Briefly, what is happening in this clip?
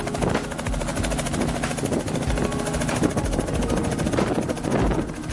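Robinson R44 helicopter running steadily, its six-cylinder Lycoming piston engine and rotor giving a fast, even beat.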